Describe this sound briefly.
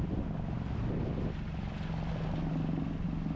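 A sailboat's engine running steadily and smoothly under power, with wind noise over the water.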